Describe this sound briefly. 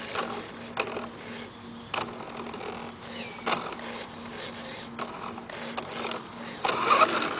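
Toy radio-controlled Hummer's electric drive motor and gears whirring in spurts as it is driven over grass, with scattered clicks, over a steady high-pitched hiss.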